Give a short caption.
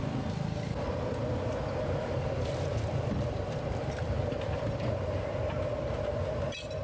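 A steady mechanical drone, with a few sharp knocks and clinks of a metal strainer and utensils against steel pots and ceramic bowls.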